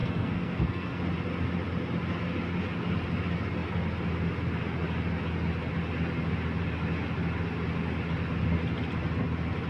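Bus engine running with tyre and road noise, heard from inside the passenger cabin: a steady low drone.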